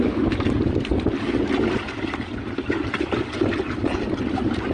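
Water sloshing and splashing in a plastic basin as a hand rummages among freshly caught fish, many short wet splashes, over steady wind buffeting the microphone.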